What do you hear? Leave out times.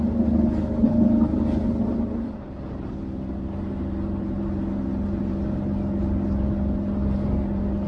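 Jet ski engine running steadily at low speed.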